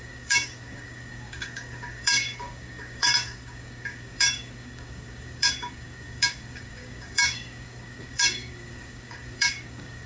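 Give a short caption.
Fingernails clicking against a 20 oz skinny sublimation tumbler as it is turned in the hands.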